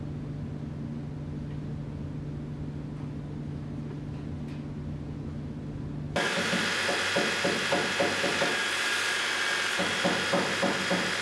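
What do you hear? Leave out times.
A steady low hum.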